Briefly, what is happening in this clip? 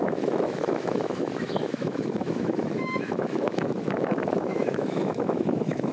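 Steady rushing wind buffeting the microphone, with a few faint short chirps above it.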